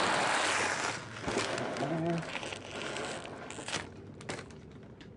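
Foil trading-card pack wrappers crumpled and gathered up by hand: a loud crinkling burst in the first second, then fainter, irregular crinkles and rustles until about four seconds in.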